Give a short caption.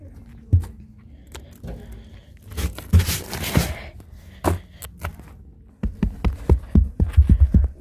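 Hands raking and mixing sand and soil, gritty scraping and rustling with scattered knocks.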